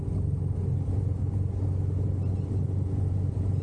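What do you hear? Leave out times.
Royal Enfield Meteor 350 Supernova's single-cylinder engine running steadily on the move, a constant low engine note.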